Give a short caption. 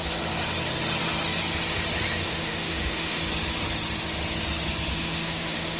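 Electric pressure washer running steadily, its motor and pump humming under the hiss of the high-pressure water jet spraying against a tiled wall.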